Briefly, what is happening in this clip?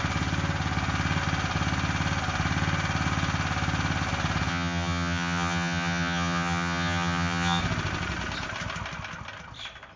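Brand-new single-cylinder Briggs & Stratton mower engine being pull-started after an oil change.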